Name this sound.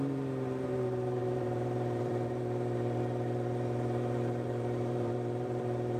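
car engine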